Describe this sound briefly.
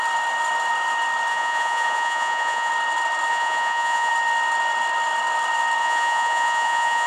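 AM test tone from a signal generator, demodulated by a TTI multinorm CB radio receiver and played through its external speaker lying face down: a steady single-pitch tone over hiss.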